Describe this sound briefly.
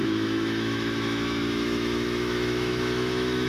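KTM Duke 390's single-cylinder engine through a cat-less exhaust, heard onboard while riding: its pitch climbs under acceleration and falls away on the throttle, with several abrupt jumps in pitch as gears are changed.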